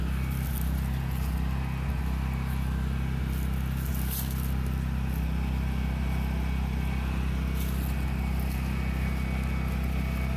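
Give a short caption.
Steady low hum throughout, with faint scattered rustling and scraping of a gloved hand working onion sets into loose garden soil.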